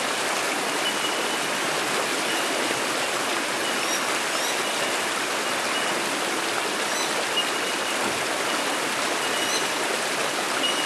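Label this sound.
creek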